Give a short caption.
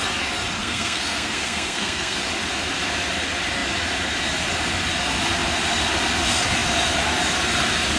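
BR Standard Class 7 'Britannia' Pacific steam locomotive 70000 running slowly through a station at the head of a charter train: a steady hiss and rumble that grows gradually louder as the engine comes closer.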